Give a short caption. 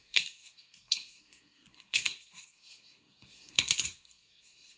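Knife and garlic knocking on a chopping board.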